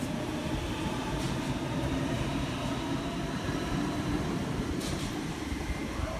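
Sydney Trains Waratah A-set double-deck electric train pulling out of the platform and running past at close range: a steady rolling rumble with faint motor tones and a few light clicks.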